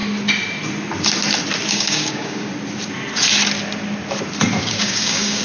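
Newspapers being handled on a table: paper rustling and sliding in several brief bursts, with a few light clicks.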